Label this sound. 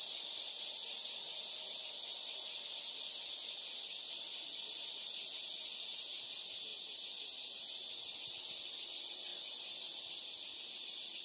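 cicada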